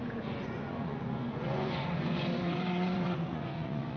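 Several classic Mini racing cars' A-series engines running at racing speed as they pass on the circuit. The engine note swells to its loudest about three seconds in, then eases off.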